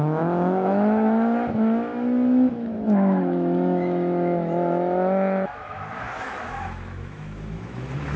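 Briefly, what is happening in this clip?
Several small front-engined rally hatchbacks, among them a Citroën Saxo and a Peugeot 208, driven flat out on a tarmac stage one after another. The engines rev up and drop sharply again and again through gear changes and corners.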